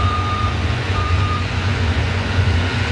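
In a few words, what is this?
backup alarm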